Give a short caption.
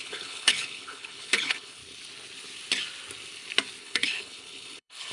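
Sliced onions and green chillies sizzling in oil in a metal kadai.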